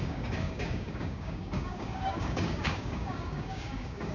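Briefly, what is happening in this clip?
Passenger train cars rolling past on the track: a steady low rumble with wheels clacking over the rail joints.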